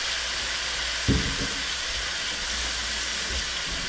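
Oxtail pieces searing in a square copper-coloured frying pan on a gas burner: a steady sizzle, with a brief low knock about a second in.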